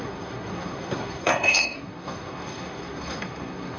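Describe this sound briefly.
Bicycle parts and packaging being handled: a few short knocks and crinkles.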